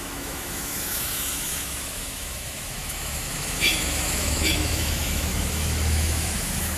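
Skoda Karoq's engine idling with a steady low rumble that grows louder as it goes, with a brief higher hiss about three and a half seconds in.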